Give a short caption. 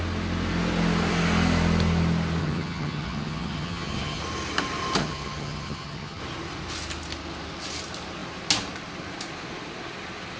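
A motor vehicle passing close by.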